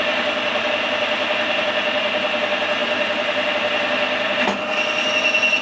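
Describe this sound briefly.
Metal lathe boring out the inside of a steel tube with a boring bar for a bearing press fit: a steady whine of the running machine and the cut.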